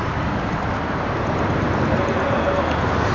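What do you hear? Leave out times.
Steady outdoor city ambience: a low traffic rumble and general urban noise, with a few faint clicks.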